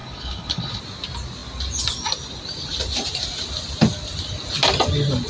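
Two sharp clicks, about three and a half and four and a half seconds in, as an ignition coil and its connector are handled in the engine bay. Birds chirp faintly in the background.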